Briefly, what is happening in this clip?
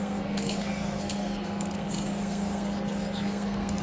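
Aerosol spray-paint can hissing on and off in short bursts as paint goes onto a freight car's steel side, over a steady low hum.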